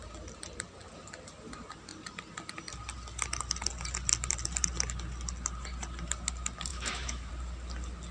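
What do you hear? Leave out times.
Domestic rabbits chewing fresh green leaves.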